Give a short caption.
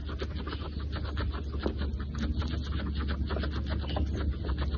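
Guinea pigs chewing fresh grass close to the microphone: a fast, continuous run of faint crunching clicks over a low steady hum.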